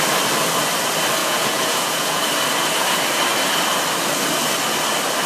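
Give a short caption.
Automatic car wash at work: spinning cloth brushes scrubbing a car under water spray, a steady rushing noise with a thin, steady high whine running through it.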